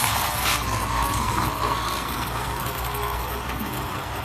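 Model freight train running on curved track close by: a steady low rumble of the wheels and motor, easing slightly toward the end.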